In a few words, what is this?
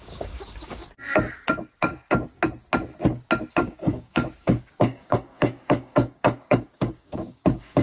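chicken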